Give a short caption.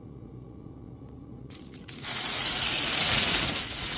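Plastic bag crinkling and rustling as chicken marinade is kneaded inside it by hand.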